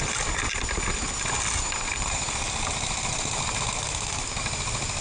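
Footsteps and brush rustling through ferns and woodland undergrowth as a player moves quickly, with a cluster of sharp snaps and clicks in the first two seconds.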